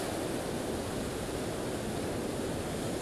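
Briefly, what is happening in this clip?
Ocean surf breaking and washing up the beach, a steady, unbroken rush of noise with no distinct single wave crashes.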